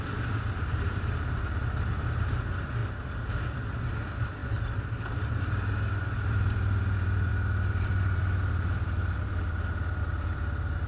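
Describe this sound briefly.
Motorcycle engine running steadily while riding at cruising speed, with road and wind noise.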